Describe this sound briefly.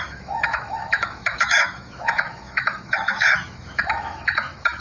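Caged partridge calling.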